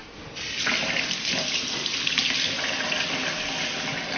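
Kitchen sink tap running as a cloth is wetted under it; the water starts about half a second in and is shut off near the end.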